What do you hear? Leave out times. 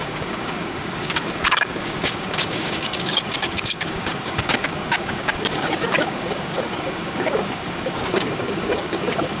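Dishes and metal tongs clinking and knocking as they are set down on a wooden counter.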